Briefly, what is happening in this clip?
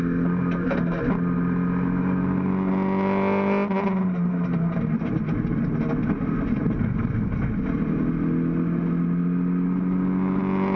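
In-cabin engine note of a Mk1 Toyota MR2 race car under hard acceleration. The revs are held high and steady.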